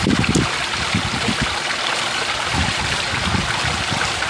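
Water from a garden hose nozzle running into a 2-liter plastic bottle, with irregular low gurgles as the bottle fills to the top.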